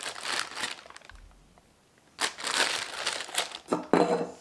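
Clear plastic bag crinkling and rustling as it is handled and pulled open around a boxed light, in two spells with a quiet pause of about a second between.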